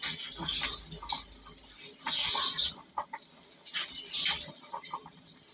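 A pot of tempoyak broth at a rolling boil on a gas stove, bubbling and spitting in irregular surges of hiss with small pops between them, the loudest about halfway through.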